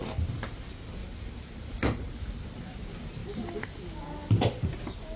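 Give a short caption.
Scattered clicks and knocks of plastic jars, lids and small containers being picked up, opened and set down on a wooden table, with faint voices murmuring between them.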